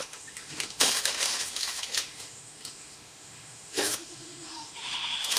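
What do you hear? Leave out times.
A goat bleating several times in short calls.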